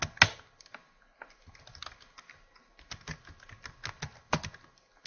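Typing on a computer keyboard: irregular runs of key clicks, with a few harder keystrokes standing out.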